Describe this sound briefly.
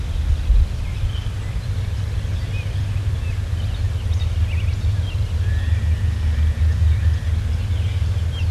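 Outdoor ambience of birds chirping and calling over a steady low rumble.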